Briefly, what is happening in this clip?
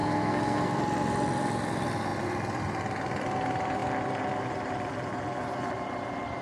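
Sur-Ron X electric dirt bike running, its motor and chain drive whining, with tyre and wind noise underneath; the chain is freshly fitted.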